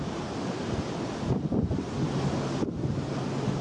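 Storm wind buffeting the microphone over the rush of the ship's foaming wake and rough sea. The gusts ease briefly about halfway through and again near three seconds in.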